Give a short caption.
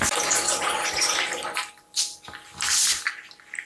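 Two kittens eating from ceramic bowls: faint, irregular eating sounds.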